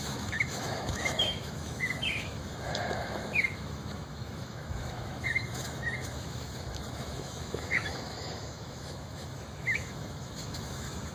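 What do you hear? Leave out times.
Small birds chirping intermittently.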